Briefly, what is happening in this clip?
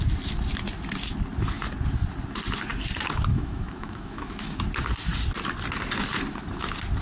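Paper instruction leaflet rustling and crinkling as it is unfolded and handled, in many short, irregular crackles.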